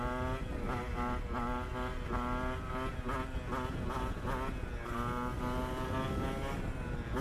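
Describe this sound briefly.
KTM 125 EXC two-stroke engine revving hard.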